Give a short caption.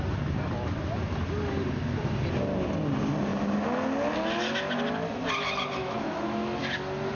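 Drag-racing cars, among them a Ford XR8 ute with its V8, launching from the line and accelerating down the quarter mile. The engine notes climb in pitch and drop back at each gear change.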